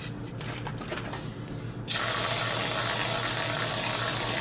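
Aerosol can of chocolate whipped topping spraying: a few faint clicks, then about two seconds in a steady, loud hiss as the topping is dispensed.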